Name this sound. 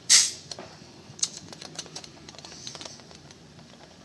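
compression gauge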